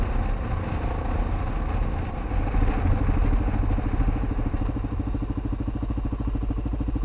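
Motorcycle engine heard from the rider's seat, with wind rushing past at first. About halfway through the wind dies down and the engine settles into an even low-revs beat as the bike slows.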